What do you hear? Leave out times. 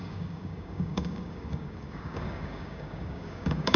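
Small clicks and taps of a screwdriver working a wire into a screw terminal on a plastic switch module.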